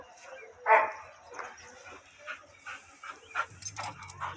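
A pit bull gives one loud, short, sharp yelp about half a second in, then several shorter yelps.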